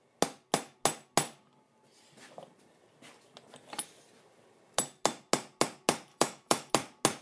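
Hammer blows on a punch, driving a new head seal down into a shock absorber body. Four sharp metal strikes come first, then a pause of about three seconds, then a quick run of about ten more at roughly four a second. The seal is stiff to seat because of the oil in the shock.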